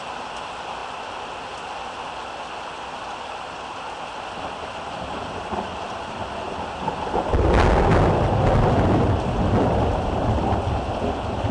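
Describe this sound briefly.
Steady heavy rain.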